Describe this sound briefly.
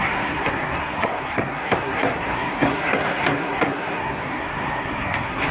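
Body-shop machinery humming steadily.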